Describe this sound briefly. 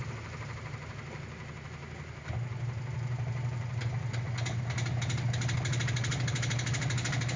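Sharp automatic top-load washing machine spinning empty on spin-dry.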